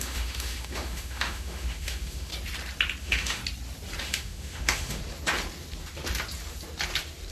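Footsteps crunching on grit and broken debris on concrete steps and floor, roughly one or two steps a second, over a steady low rumble.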